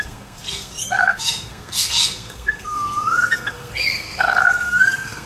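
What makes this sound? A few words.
lorikeet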